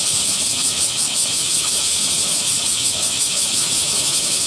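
Chorus of cicadas shrilling: a continuous high-pitched hiss with a fast, even pulse.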